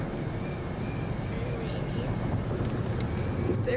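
Steady road noise inside a car at highway speed on a rain-wet road: a low rumble with tyre hiss.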